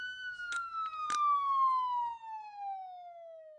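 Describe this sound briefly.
Police siren wail slowly winding down in pitch, with several sharp cracks over it.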